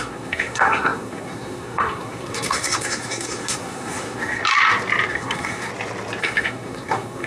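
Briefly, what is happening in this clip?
A cocktail pouring from a steel cocktail shaker through its strainer top into rocks glasses, coming in irregular trickles and drips with short pauses between them.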